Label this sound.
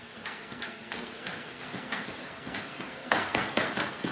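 treadmill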